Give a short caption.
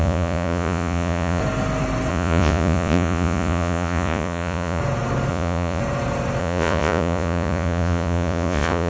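Tractor's diesel engine idling steadily, with a handful of sharp metallic knocks and clanks.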